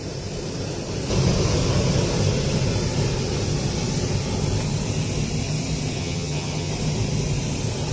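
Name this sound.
air blow gun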